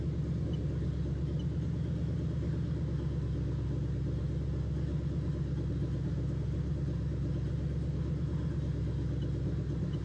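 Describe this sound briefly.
Toyota 1UZ-FE VVT-i 4.0-litre V8 running steadily with no exhaust fitted, loud, freshly started on a newly adapted engine harness. Its note shifts briefly.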